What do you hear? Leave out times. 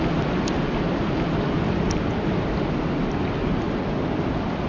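Steady wind and rain: an even, low rushing noise with a few faint drop ticks scattered through it.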